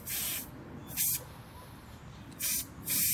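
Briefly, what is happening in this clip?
Aerosol spray-paint can hissing in about seven short bursts.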